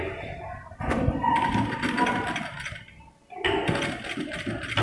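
Sewing machine stitching through cloth in two short quiet runs, the first from about a second in, the second starting after a brief pause past the halfway point.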